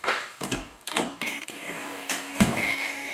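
An interior door being unlatched and swung open: several clicks and knocks, with a thin squeak near the end.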